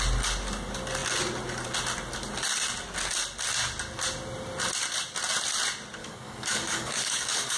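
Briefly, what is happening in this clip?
A 3x3 speedcube's plastic layers clicking and clacking as they are turned fast by hand in a speedsolve, in rapid flurries broken by short pauses. A few sharper knocks stand out above the clatter.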